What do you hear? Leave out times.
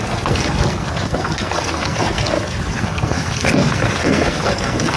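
Water slapping and splashing against the hull of a Hobie sailing kayak trimaran under way in a chop, with irregular sharper splashes now and then, over steady wind noise on the microphone.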